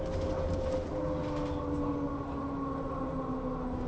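Electric traction drive of a 2001 Berkhof Premier AT 18 articulated trolleybus running, its whine falling slowly in pitch over a steady low rumble.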